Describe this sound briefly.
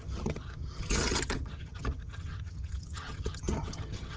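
Mountain bike rolling over a rough dirt trail: tyres crunching on gravel and the bike clattering over bumps.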